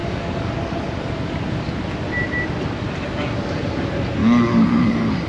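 Steady outdoor background rumble of traffic, with a man's short closed-mouth 'mmm' about four and a half seconds in as he chews.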